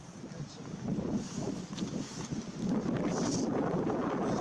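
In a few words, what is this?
wind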